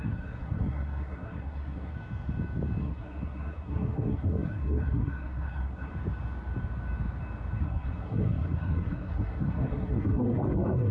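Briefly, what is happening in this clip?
Freight train approaching and passing close by, led by an EMD GP38-2 diesel.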